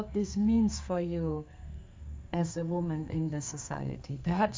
Binga Craft Centre, Binga, Zimbabwe - Barbara Mudimba - I'm a producer...
We are together with Barbara Mudimba and the sales assistant, Viola Mwembe at the Craft Centre in Binga. Viola translates from the ChiTonga. Barbara is a woman from Kariangwe, a village in the Binga district. She started weaving baskets as a means of survival, providing for herself and her family. Here, she tells us about what it means to her being a creative producer.
Barbara used to belong to a club of women basket-weavers in Kariangwe.